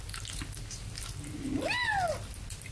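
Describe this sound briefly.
Young kittens mewing faintly, three short high calls that each rise and fall in pitch, over faint small clicks.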